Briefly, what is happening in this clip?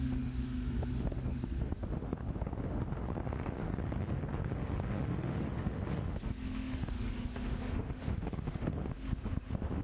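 Multirotor drone's electric motors and propellers whining steadily, heard close up from the onboard camera, with wind rushing and crackling over the microphone.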